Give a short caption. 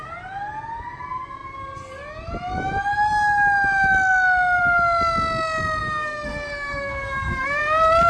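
Fire-apparatus sirens wailing as a fire squad pickup and a fire engine respond.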